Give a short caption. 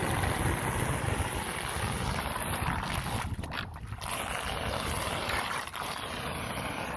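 Floodwater pouring down a street storm drain that has just been cleared of leaves, making a steady rushing swirl, with wind noise on the microphone.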